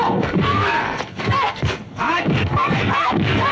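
Fight-scene yells and grunts from kung fu fighters, a quick series of short shouts that rise and fall in pitch, mixed with the thuds of blows landing.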